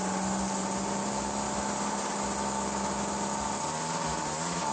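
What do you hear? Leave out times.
ASP 56 model aircraft glow engine running steadily at high speed on a bench test stand, spinning its propeller, during its first run-in after being built.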